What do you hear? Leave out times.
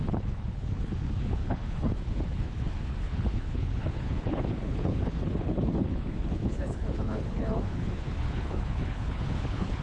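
Wind buffeting the microphone, with a steady wash of ocean surf underneath.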